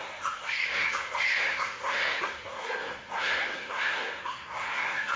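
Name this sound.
baby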